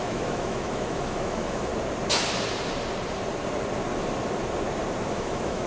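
Electric arc furnace running under power: the steady, dense crackling rush of the arcs, with one sharp crack about two seconds in.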